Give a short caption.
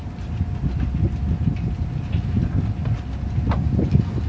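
Low rumble of wind on the microphone.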